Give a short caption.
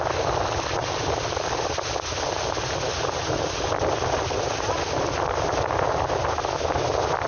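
Steady rushing noise inside a moving car on a rain-soaked road, with tyre and road noise over a low rumble.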